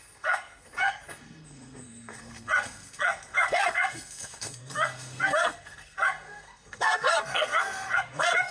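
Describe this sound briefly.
Dogs barking and yipping in runs of quick short barks.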